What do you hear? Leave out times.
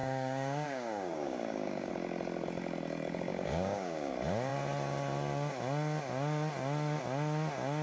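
Stihl MS 382 two-stroke chainsaw ripping lengthwise along a log, running at high revs under load. Its pitch dips and recovers several times.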